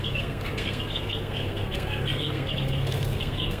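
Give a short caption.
Small birds chirping rapidly and continuously in the background, with a low steady hum underneath.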